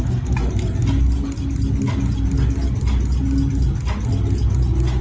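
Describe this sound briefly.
Westclox Pocket Ben pin-lever pocket watch movement ticking: a faint, even run of small clicks.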